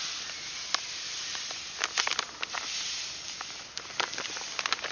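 Table salt pouring from a bag in a thin stream into a wooden bowl: a steady hiss with scattered light ticks.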